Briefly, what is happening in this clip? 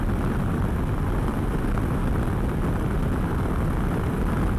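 Steady, loud wind rush on a helmet-mounted microphone while riding a Can-Am Spyder F3 three-wheeled motorcycle at road speed, with the engine running underneath.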